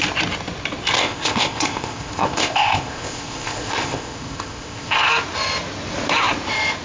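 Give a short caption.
Plastic clicks and snaps as a DAT cassette is handled and pushed into a Sony DAT Walkman and its lid pressed shut.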